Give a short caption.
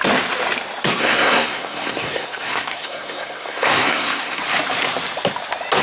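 Knife chopping and cutting into fresh, watery banana plant stalks and leaves: sharp cuts and snaps at irregular intervals, with rustling and tearing of the big leaves in between.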